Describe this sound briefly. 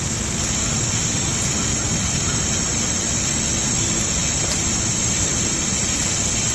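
Steady high-pitched chorus of insects in the grass, unbroken throughout, with a few faint clicks.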